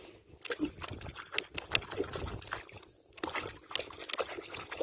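Small irregular splashes and trickles of shallow lake water as the surface is stirred to draw a small alligator over, with a brief pause about three seconds in.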